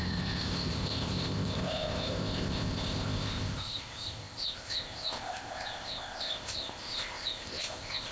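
Rural outdoor sounds: a rooster crows once over a steady low rumble in the first half; then, after the rumble drops away about three and a half seconds in, a small bird gives a run of short, high, down-slurred chirps about twice a second.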